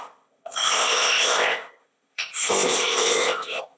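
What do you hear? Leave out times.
Steel chisel tip scraped across the coarse side of an oiled oil stone to square the tip.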